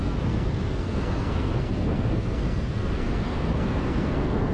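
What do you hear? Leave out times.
Ocean surf breaking and washing up a sandy beach in a steady rush, with wind buffeting the microphone.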